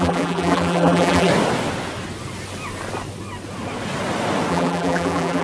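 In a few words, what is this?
waves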